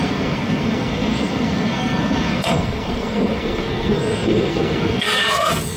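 Beef cubes sizzling as they brown in a cast-iron camp oven on a gas stove. A metal spatula stirs them, with a sharp click a little under three seconds in and a brief, louder scrape against the pot about five seconds in.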